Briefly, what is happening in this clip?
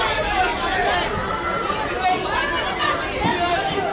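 Chatter of many voices talking and calling out over one another in a continuous babble.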